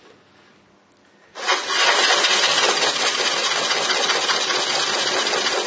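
Cordless electric drill running steadily for about four seconds, starting about one and a half seconds in and stopping sharply. It is driving a high-speed-steel reverse boring bar that cuts a countersink into a plastic part.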